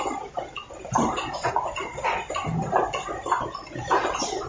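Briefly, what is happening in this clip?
Paper cup forming and packing machines running: irregular mechanical clatter, clicks and knocks.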